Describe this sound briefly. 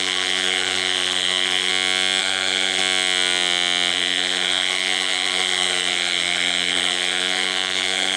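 AM 15 1.5 cc two-stroke model aircraft diesel engine running at speed with its propeller turning.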